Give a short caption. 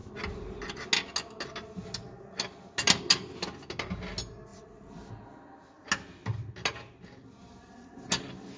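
Adjustable wrench clinking and scraping on the brass hose nuts of chrome angle stop valves as the flexible basin hoses are worked tight, giving irregular sharp metallic clicks and knocks with rubbing in between.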